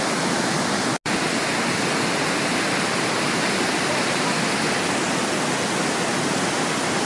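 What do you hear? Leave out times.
Roar of Iguazú Falls at the Devil's Throat: a dense, steady rush of huge volumes of water plunging into the chasm.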